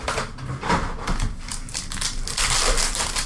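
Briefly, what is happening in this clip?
Hockey card pack wrappers crinkling and tearing as packs are ripped open by hand, with cards shuffled between them, in irregular bursts of rustling.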